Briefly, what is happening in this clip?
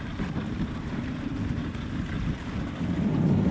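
Dog sled's runners sliding over a packed-snow trail, with wind on the microphone.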